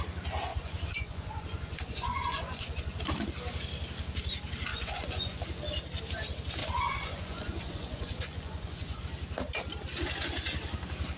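Dry sand-cement lumps crushed and crumbling in bare hands, gritty sand pouring between the fingers, with a few sharp cracks, the loudest about nine seconds in. A steady low hum runs underneath.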